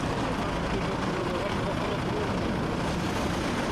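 Steady engine and street noise from a stopped city minibus, with faint, indistinct voices of people talking beside it.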